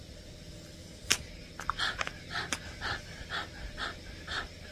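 Border terrier panting with its mouth open, about two breaths a second, starting about two seconds in. A single sharp click comes just before.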